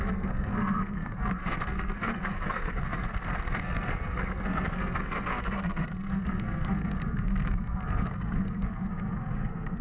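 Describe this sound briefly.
Onboard sound of a radio-controlled car.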